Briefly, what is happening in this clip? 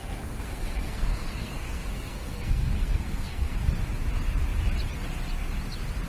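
Low wind rumble on the microphone.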